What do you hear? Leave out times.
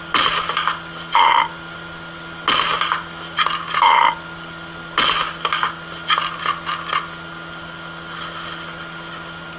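A plastic food bowl clattering and scraping on a stone countertop in a dozen or so short, sharp knocks.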